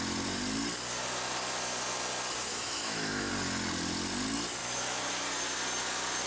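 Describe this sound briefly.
Honda ES6500 generator's two-cylinder engine running at a steady speed while Seafoam is sprayed into its carburettor to clean out carbon.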